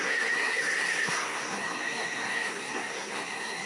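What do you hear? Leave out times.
The Power Wheels ride-on Jeep's electric drive motors and gearbox whine as it drives across grass. The pitch wavers slightly with speed and there is a hiss of tyres underneath.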